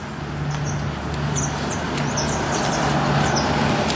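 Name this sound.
bird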